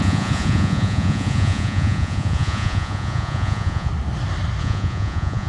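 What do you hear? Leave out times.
Twin jet engines of a Boeing 737 running loud and steady.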